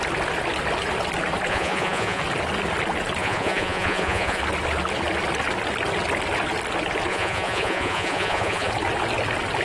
Orléans, fontaine Belmondo
Fontaine femme nue sculptée par lartiste Belmondo, Rue Royale, Orléans (45 - France)
Orléans, France, 16 May 2011